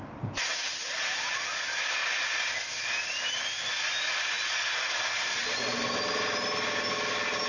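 Compressed air at 100 psi hissing from a blow gun, spinning a Veeder Root variator cone gear like a top on its pointed shaft. The hiss starts suddenly about half a second in, and a whine climbs steadily in pitch as the gear speeds up.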